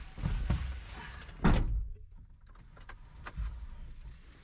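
Inside the cab of a new Mitsubishi Canter truck pulling away: a low engine and road rumble, with one loud knock about one and a half seconds in and a few light clicks a little later.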